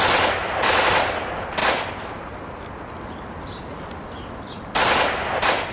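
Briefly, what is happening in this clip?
Bursts of automatic gunfire.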